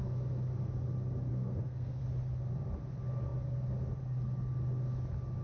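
Sportfishing boat's engines running steadily at cruising speed, a loud low hum, over the rush of water from the churning wake.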